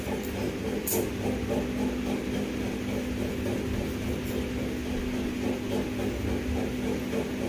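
Kitchen knife cutting through a fleshy aloe vera leaf, with faint crisp cuts and scrapes and two brief sharp clicks, over a steady low hum.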